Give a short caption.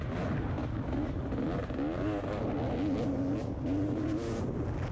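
2017 KTM 250 XC-W's two-stroke single-cylinder engine revving up and down constantly as the throttle is worked.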